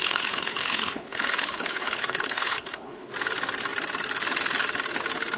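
A 24-volt DC motor drives a homemade air pump, running with a fast, even mechanical buzz. The sound dips briefly twice, about a second in and about three seconds in.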